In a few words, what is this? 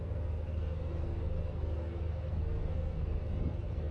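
boat engine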